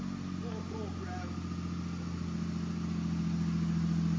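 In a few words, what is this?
truck engine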